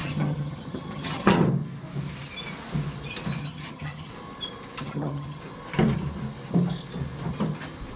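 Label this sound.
barn machinery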